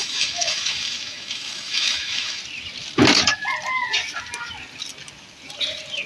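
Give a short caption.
Chickens clucking faintly in the background.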